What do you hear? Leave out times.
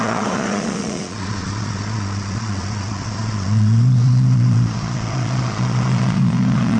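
Several sports cars driving past one after another, their engine notes rising and falling as they rev and shift gears.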